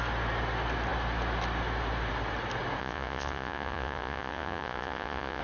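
Class 222 Meridian diesel multiple unit standing with its engines running, a steady low hum that drops in level about two and a half seconds in, over station background noise.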